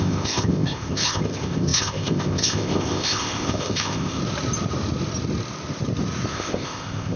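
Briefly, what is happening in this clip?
Wind rushing and buffeting on a handlebar-mounted camera's microphone while riding a bicycle, with frequent irregular clicks and rattles from the bike jolting over the road.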